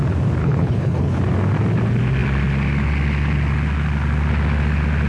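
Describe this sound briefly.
Piston engines of WWII fighter planes running up and taking off: a steady rumbling drone.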